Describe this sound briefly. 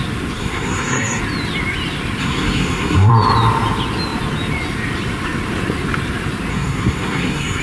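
Wild songbirds singing in woodland.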